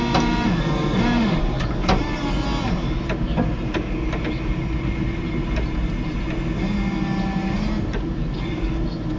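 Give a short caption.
Electric forklift running, its motor whine rising and falling in pitch several times over a steady low hum, with scattered clicks and knocks from the mast and carriage.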